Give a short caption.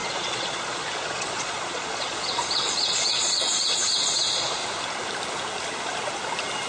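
Steady sound of running water, like a flowing stream.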